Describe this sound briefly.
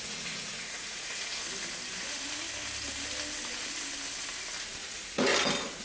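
Food sizzling steadily as it fries in a pan.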